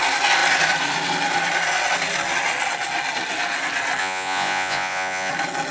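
Thomas the Tank Engine pull-back toy train running on its own around a plastic figure-eight track: its spring-driven pull-back motor whirring steadily as the little engine travels in the track grooves.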